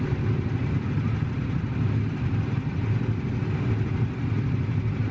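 Several go-kart engines running steadily at idle, a dense low rumble.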